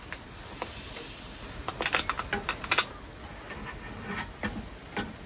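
A wooden spoon clicking and scraping against a stainless steel cup while cocoa is stirred in, in a quick run of clicks about one and a half seconds in and a few more near the end, over a faint steady hiss.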